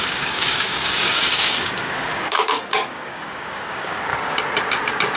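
Potassium hydroxide (lye) poured from a plastic cup into a plastic jug of water, a hissing rush that builds for about two and a half seconds. Three sharp knocks follow, then a run of light taps near the end as the last pieces are knocked out of the cup.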